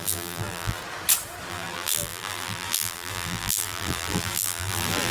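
Machete chopping grass: sharp cutting strokes a little under a second apart, about seven in a row, stopping about four and a half seconds in.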